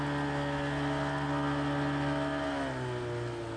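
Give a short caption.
Car engine running at steady revs.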